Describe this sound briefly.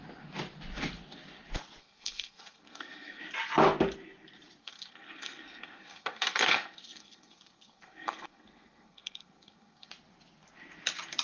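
Small metal parts and hand tools handled on a workbench.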